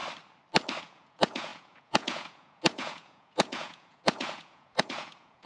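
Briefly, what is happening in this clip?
FN 509 9mm pistol fired in steady slow fire.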